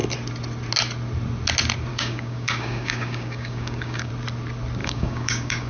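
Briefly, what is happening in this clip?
Scattered small plastic clicks and taps of a fingertip pulse oximeter being handled as its batteries are put in and its clip and battery cover closed, over a steady low hum.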